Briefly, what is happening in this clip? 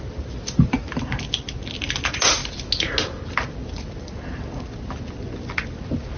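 Plastic shrink wrap being torn and peeled off a Blu-ray SteelBook case: scattered crinkling and tearing with several sharp clicks.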